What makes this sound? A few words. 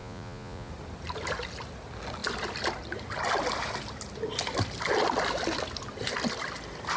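water splashing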